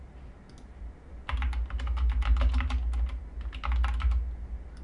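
Typing on a computer keyboard: a couple of keystrokes about a second in, then two quick runs of keystrokes, the longer one from about one and a half to three seconds in and a shorter one around four seconds.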